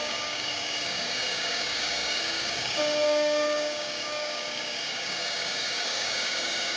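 CNC router spindle carving a wooden panel: a steady high-pitched hiss and whine, with a tone that swells briefly about two and a half seconds in as the cutter bites.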